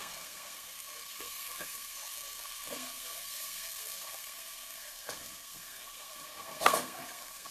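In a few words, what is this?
frying pan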